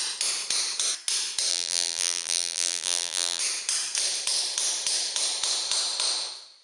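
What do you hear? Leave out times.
Hand hammer striking a steel chisel held against a plastered wall, chipping out a hole.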